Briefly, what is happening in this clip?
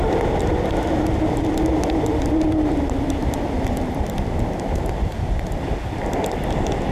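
Airflow rushing over the microphone of a camera on a tandem paraglider in flight.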